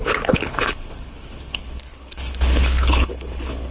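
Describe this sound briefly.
Close-miked eating: a mouthful of cream cake being chewed, with many quick clicks of lips and tongue.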